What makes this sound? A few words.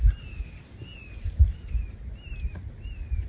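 bird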